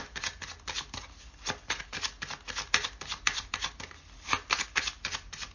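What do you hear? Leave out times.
A worn deck of cartomancy cards shuffled by hand, packets slid and dropped between the hands.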